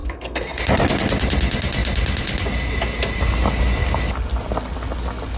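Gas stove's electric igniter clicking rapidly, about ten clicks a second for roughly two seconds, as the burner under the pot is lit.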